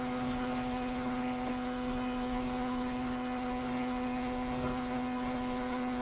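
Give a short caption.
Steady electrical hum with several fixed tones over an even hiss, unchanging throughout: background noise of the amplified sound system, with no one speaking into the microphone.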